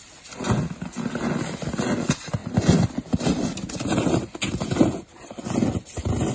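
Boots crunching on packed snow in a run of uneven steps, mixed with the scrape and rustle of a long electrical cable being coiled and dragged across the snow.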